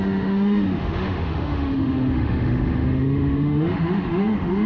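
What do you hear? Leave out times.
2002 Arctic Cat ZR800 snowmobile's two-stroke twin engine running under way, its pitch climbing and dropping again and again as the throttle is worked.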